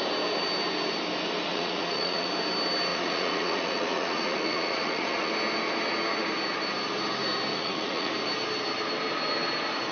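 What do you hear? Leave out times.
Sanitaire SC679J commercial upright vacuum cleaner running steadily on carpet, its motor noise topped by a thin, high steady whine, as it picks up clumps of dust and lint.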